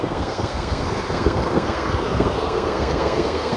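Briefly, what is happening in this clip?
Wind buffeting the microphone.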